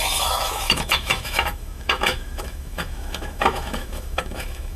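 Long brass stem of a Mansfield wall hydrant being slid into the hydrant body: a brief scrape at first, then a series of light, uneven metallic clicks and taps as it is pushed in.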